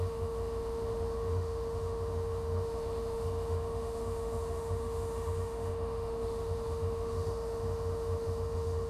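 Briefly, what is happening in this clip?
Laser cutter engraving a wooden sheet: a steady machine hum with one constant mid-pitched tone running underneath.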